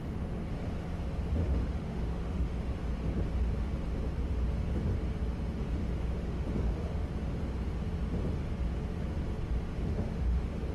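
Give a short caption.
Diesel railcar running at speed through a long tunnel, heard from inside the car: a steady low rumble of engine and wheels on the rails, with a constant hum.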